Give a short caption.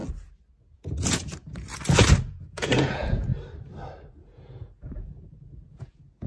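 Handling noise from a phone held close against clothing and skin: rustling, scraping and a few knocks in irregular spells with short quiet gaps.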